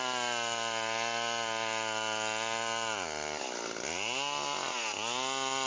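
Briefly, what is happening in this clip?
Stihl MS 381 two-stroke chainsaw bucking a felled kapok log at full throttle, its pitch sagging and recovering under load.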